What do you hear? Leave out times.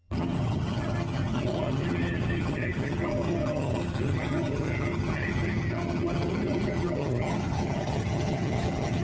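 Drag car engines running at a steady, deep idle, with voices mixed in.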